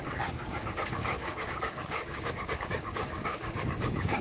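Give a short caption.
A long-coated German Shepherd panting hard and steadily as it runs beside a bicycle.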